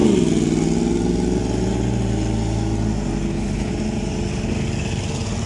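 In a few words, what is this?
motorcycle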